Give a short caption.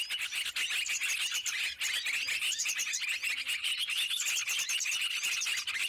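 Bird-lure recording of yellow-vented bulbuls (trucukan) calling: a dense, unbroken chorus of many overlapping high chattering calls, loud throughout.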